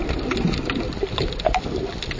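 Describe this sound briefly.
Underwater sound through a GoPro camera housing: muffled water movement with scattered clicks and bubbling as the swimmer strokes.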